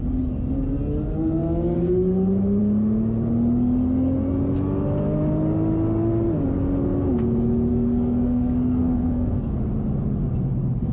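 Nissan GT-R R35's twin-turbo V6 heard from inside the cabin, accelerating hard with the pitch rising for several seconds, an upshift about six seconds in, then pulling in the next gear before easing off near the end.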